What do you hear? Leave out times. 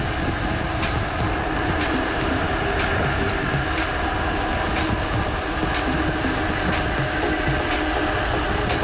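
Steady wind and road rumble from riding a bicycle on asphalt, picked up by a handlebar-mounted camera.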